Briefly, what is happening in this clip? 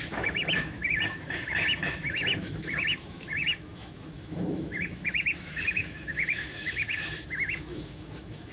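Young duck peeping.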